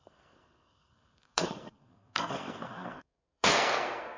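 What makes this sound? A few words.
gunshot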